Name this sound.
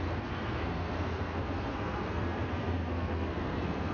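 freight train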